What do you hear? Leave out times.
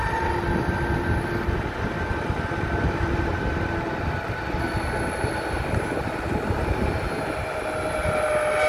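Electric mountainboard motors whining steadily while riding, over a low rumbling hiss.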